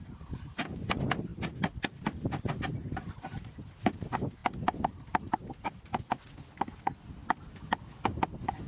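Meat cleaver chopping green onions on a thick round wooden chopping block: a steady run of sharp knocks, about three a second, starting about half a second in.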